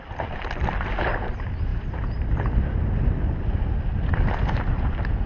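Sunn Charger S1 mountain bike descending a dirt trail at speed, heard from the rider's helmet camera: wind rushing over the microphone, tyres rumbling on the ground, and knocks and rattles from the bike over bumps.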